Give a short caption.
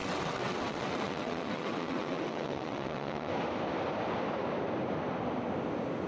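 Twin-engine jet airliner on final approach, its engine noise growing, with a high whine that rises in pitch.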